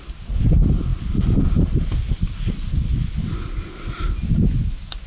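Irregular low rubbing and knocking of a leak-down tester's rubber hose being handled and twisted as its fitting is screwed into the engine's spark plug hole, with a couple of sharp clicks near the end.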